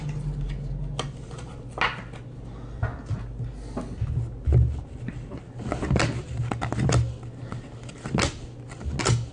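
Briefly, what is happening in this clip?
A small stack of trading cards flipped through by hand, each card sliding off the stack with a sharp snap.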